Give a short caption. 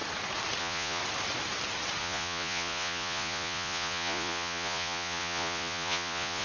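Steady rain falling: an even hiss dotted with small drop ticks.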